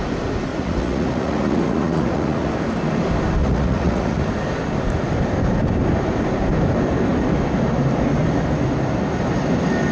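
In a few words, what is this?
jet engine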